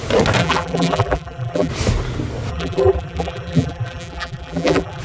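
Scattered clicks, taps and rustles of hands moving wiring bundles and connectors up under a car's dashboard, in irregular bursts.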